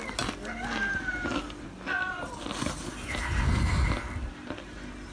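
Biting and chewing hard, crunchy chunks of compressed cornstarch close to the microphone, with a sharp click about half a second in.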